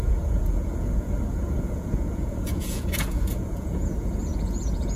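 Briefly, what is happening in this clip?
Steady low rumble of a car's engine and tyres heard from inside the cabin as the car drives slowly along a paved road. A few brief higher-pitched noises come through.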